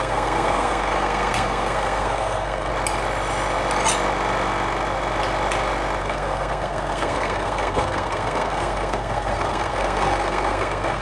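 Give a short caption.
Metal spatulas scraping and spreading dragon fruit ice cream mixture across a frozen steel cold plate, with a few sharp clicks of metal on metal.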